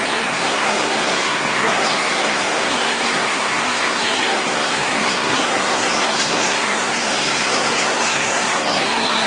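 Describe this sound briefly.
Steady outdoor hiss with high chirping calls, likely from birds, coming and going throughout.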